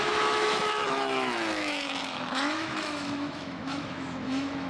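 Alfa Romeo GTV6 race car's V6 engine running hard as the car passes. Its note drops in pitch about a second in and settles lower as it draws away, with a few short sharp cracks in the second half.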